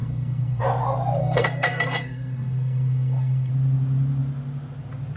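Small plastic parts and a circuit board clicking and clattering as they are handled and set down on a workbench mat, over a steady low hum that swells and fades in the middle.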